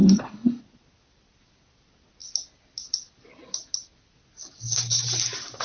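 Light, sparse clicks at a computer, mostly in close pairs a second or so apart, as text is entered on a slide; a sharper click and a brief low hum come near the end.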